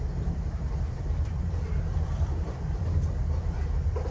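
Steady low drone of the Sea Ray boat's engines running underway at trolling speed, with wind and water noise over it.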